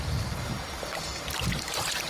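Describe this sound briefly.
Muddy creek water sloshing and splashing around a person wading as a water plant is dug out and pulled up by its roots.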